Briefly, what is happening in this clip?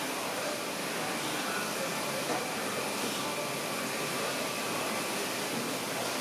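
Packaging-line machinery running steadily: belt conveyors carrying packs into a Cerberus 420 combination checkweigher, giving a constant machine noise with a faint high whine and a few light knocks.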